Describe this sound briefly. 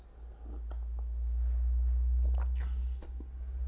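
Close-miked chewing of a mouthful of edible clay: a steady run of short mouth clicks and crunches.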